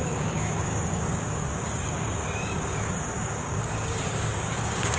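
Insects chirring as one steady, high-pitched drone over a low background rumble, with a few faint clicks near the end.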